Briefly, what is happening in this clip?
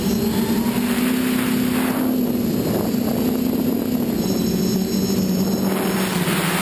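Quadcopter's brushless motors and propellers buzzing steadily as it flies, heard close from its onboard camera.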